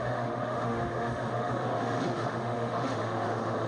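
Personal watercraft engine running steadily at low speed, a constant low hum with a rushing noise over it.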